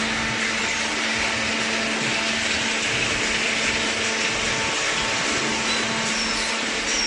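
Cardboard baler's electric motor and hydraulic pump running steadily: a constant hum under a broad, even hiss.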